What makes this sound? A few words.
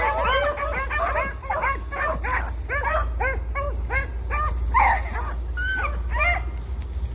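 dog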